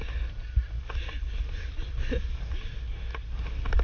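Wind buffeting an action-camera microphone with a steady low rumble, over scuffs and several sharp clicks of ski gear being handled in the snow after a fall, the loudest about four seconds in.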